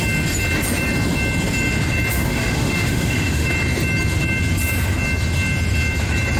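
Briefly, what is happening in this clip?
Double-stack container freight train rolling past at close range: a steady, heavy rumble of wheels on rail, with a few steady high tones held throughout.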